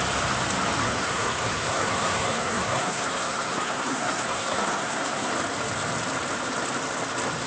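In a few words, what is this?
rain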